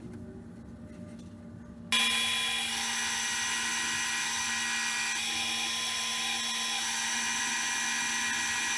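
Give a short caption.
Bench-top band saw running with a steady whine while cutting a small block of wood.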